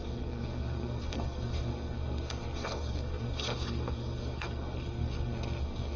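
Fingernails picking at the stuck backing of a strip of tearaway tape on a paper card: a few light clicks and scratches, the sharpest one about four and a half seconds in. A steady low hum runs underneath.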